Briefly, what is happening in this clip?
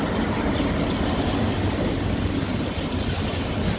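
A freight train of tank wagons rolling past close below, a steady low rumble of wheels on rail, hauled by a DB Cargo Class 60 diesel locomotive that has just gone by.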